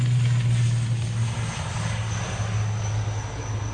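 ATR 72 twin-turboprop airliner at take-off power, lifting off and climbing away: a loud, steady propeller drone that drops a little in pitch and fades slowly, with a thin high whine above it.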